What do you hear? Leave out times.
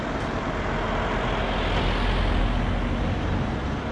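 Street traffic noise heard from a car waiting at a red light.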